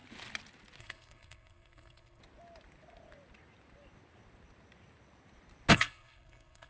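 Air rifle firing a single shot about six seconds in: one short sharp crack with a brief tail. Before it, a few faint short bird calls.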